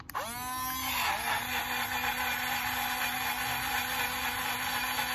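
Aoozi portable rechargeable personal blender running. Two quick clicks, then its small motor spins up with a rising whine over about half a second and runs at a steady, loud pitch, blending a milk drink.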